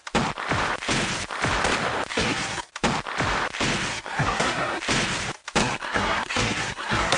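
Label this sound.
gunfire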